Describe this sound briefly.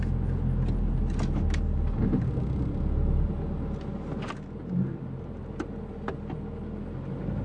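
Car engine idling unevenly, its speed rising and falling, which the owner puts down to a vacuum leak.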